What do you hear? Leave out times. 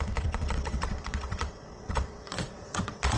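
Typing on a computer keyboard.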